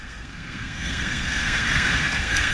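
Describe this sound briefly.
Snowboard hissing and scraping through snow at speed down a steep slope, mixed with wind rushing over the GoPro camera's microphone.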